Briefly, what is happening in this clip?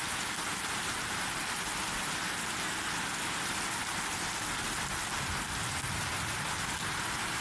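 Heavy rain falling in a steady, dense hiss.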